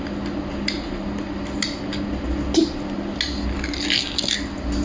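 A few faint, scattered clicks and taps of small plastic toys, a toy car and building blocks, on a hard stone floor, over a steady low hum.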